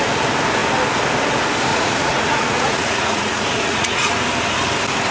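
Steady background din of a busy outdoor night market, a dense mix of crowd and stall noise, with a couple of light clicks about three and a half seconds in.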